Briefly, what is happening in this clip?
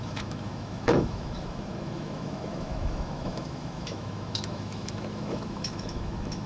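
Light clicks and taps of glued wooden strips being handled and laid onto a plastic battery charger.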